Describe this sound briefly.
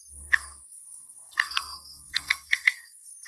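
Smartphone on-screen keyboard key-click sounds as a message is typed.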